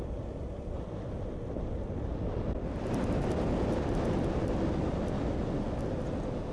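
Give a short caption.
Motorcycle engine running steadily at cruising speed.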